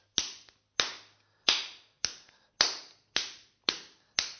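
A ball of stoneware clay slapped from hand to hand to shape it into a round ball for throwing: about ten sharp slaps, evenly spaced at a little under two a second.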